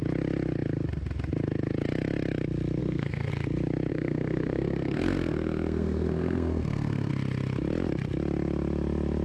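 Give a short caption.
Single-cylinder four-stroke sport ATV engine under way on a trail, its pitch rising and falling as the throttle is worked.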